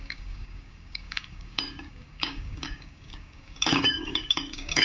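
Ice balls being pushed with a wooden spoon off a ceramic plate into a glass tumbler: scattered small clinks of ice, spoon and plate, then louder clatter twice, about three and a half and four and a half seconds in, as the ice lands in the glass.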